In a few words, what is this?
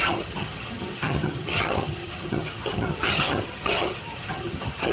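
spatula stirring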